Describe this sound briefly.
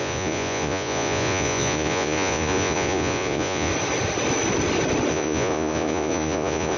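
Low rumble of a gas tanker's and its escort tug's engines close by, mixed with wind buffeting the microphone.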